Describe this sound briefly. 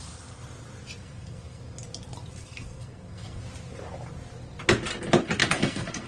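A low steady hum.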